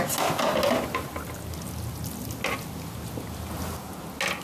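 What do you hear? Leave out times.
A plastic food-processor bowl being handled and a knife scraping a chopped sauce out of it.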